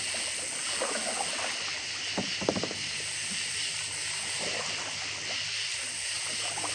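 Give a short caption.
Night insects calling.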